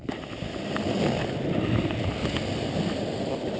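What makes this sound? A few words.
cardboard box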